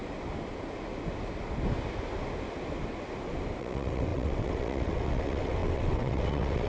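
Ocean surf washing on the beach, with wind buffeting the microphone in a low rumble that grows stronger about one and a half seconds in.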